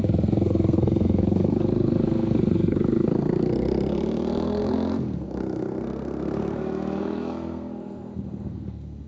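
Honda Rebel 300's single-cylinder engine through a Coffman's Thunder exhaust run without its silencer and with no catalytic converter, essentially straight-piped with a little baffling. The bike pulls away and accelerates down the lot, with a brief dip in the engine sound about five and a half seconds in, then the sound fades as the bike rides off.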